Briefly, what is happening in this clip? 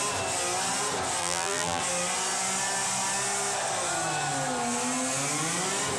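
Car engine revving hard and loud at high revs, echoing in a road tunnel.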